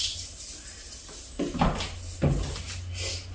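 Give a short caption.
Plastic Christmas ornaments and a clear plastic storage bin being handled: about eight sharp, irregular clicks and knocks over a low steady hum.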